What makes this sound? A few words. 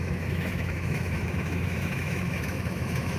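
combine harvester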